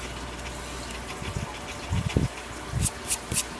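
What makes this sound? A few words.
scratch-off ticket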